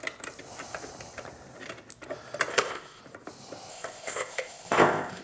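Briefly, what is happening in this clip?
Metal parts being handled as a sheet-metal tool rest is unbolted and taken off a 6-inch bench grinder: scraping and clicking, with several sharp knocks.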